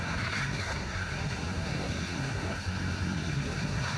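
Boat engine running steadily, with a rush of water.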